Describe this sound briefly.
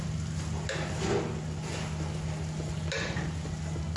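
Kitchen noise.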